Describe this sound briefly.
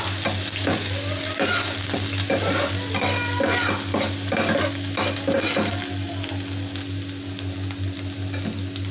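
Chopped onion sizzling in hot mustard oil in a metal pan while a spoon stirs it, scraping and knocking against the pan.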